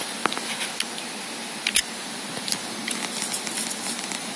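A handful of sharp, isolated clicks over a low hiss: about five in all, spaced irregularly, the loudest about two seconds in.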